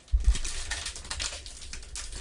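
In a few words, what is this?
card pack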